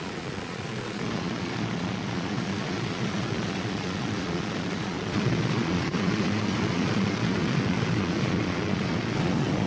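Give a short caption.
Steady rushing noise of rain and fast river water, with no speech.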